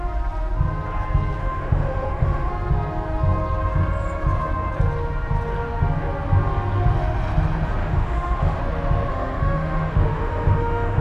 all the mornings of the ... - aug 11 2013 sunday 11:11
Maribor, Slovenia, 11 August